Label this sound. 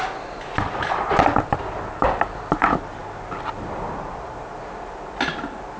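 handling knocks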